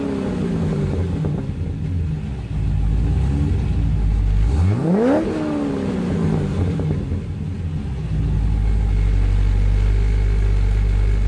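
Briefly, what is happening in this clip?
2012 Corvette C6 Grand Sport's LS3 V8, with an aftermarket cam, Kooks headers, catless X-pipe and Borla exhaust, idling at the tailpipes.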